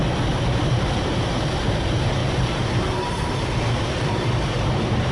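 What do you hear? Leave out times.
Freight cars rolling past on an elevated steel trestle: a steady rumble and rattle of wheels over the rails, with short, high wheel squeals coming and going.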